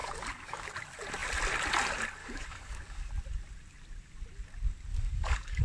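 Lake water splashing and sloshing as a person slides in and swims off, strongest in the first few seconds, then softer lapping with low rumbling bumps near the end.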